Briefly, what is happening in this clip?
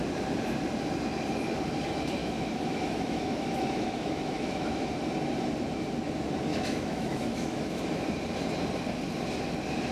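Stockholm Metro C15 train running steadily through a tunnel, heard from inside the carriage: a continuous rumble of wheels on rails with a faint steady whine above it.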